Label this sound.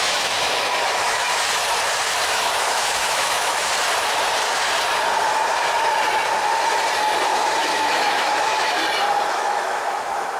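passenger train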